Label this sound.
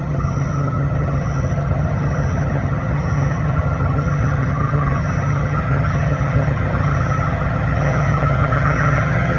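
diesel locomotive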